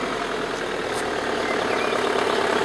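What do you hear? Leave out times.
A motor vehicle approaching and passing.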